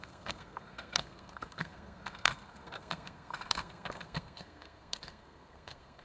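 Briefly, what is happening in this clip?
Roller skiers' carbide pole tips clicking sharply on asphalt as they skate by.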